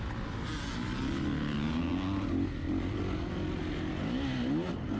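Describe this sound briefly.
KTM 350 SX-F single-cylinder four-stroke motocross engine heard from on the bike, revving hard, with the pitch climbing and dropping again and again as the rider works the throttle and gears around the track.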